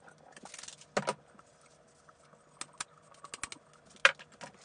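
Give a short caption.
Glass jars and a glass bottle full of marbles being handled and wiped with a cloth: the marbles rattle and clink inside the glass, in two longer stretches of rattling, with scattered sharp glass clinks in between.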